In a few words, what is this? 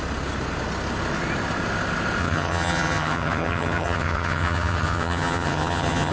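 SUV engine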